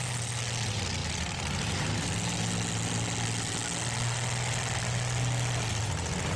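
Several compact cars' engines running together in a demolition derby, their pitch stepping up and down every second or so as they rev and ease off.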